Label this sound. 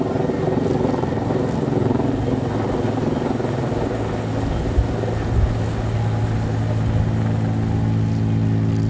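siren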